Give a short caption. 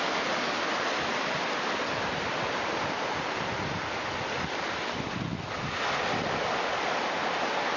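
Sea surf washing up on the shore, a steady rushing wash, with wind buffeting the microphone.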